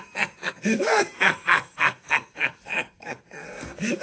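A man laughing hard in rapid, even bursts of about three a second, with a longer, breathier stretch near the end.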